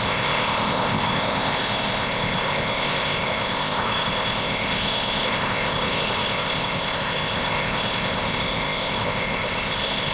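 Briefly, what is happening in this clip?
Sheriff's turbine helicopter running steadily: a constant engine and rotor noise with a steady high-pitched whine over it.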